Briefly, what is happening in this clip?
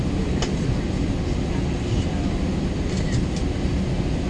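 Steady low rumble inside an Airbus A321 cabin as the jet taxis on the ground, its engines at low power, with a faint steady hum and a few light clicks.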